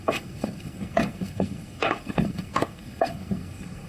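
Cut strawberry pieces dropping from a wooden board into a stainless-steel blender jar: a series of irregular soft knocks and taps as the fruit lands on the steel and on other pieces.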